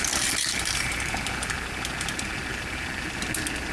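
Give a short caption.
Chunky glitter spooned from a small plastic cup and sprinkled onto an epoxy-coated tumbler, falling onto paper below in spells of soft noise.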